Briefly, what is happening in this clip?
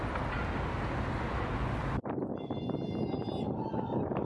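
City street sound: traffic running steadily.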